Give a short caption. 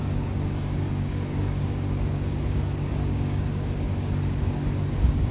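A steady low mechanical hum made of several held tones.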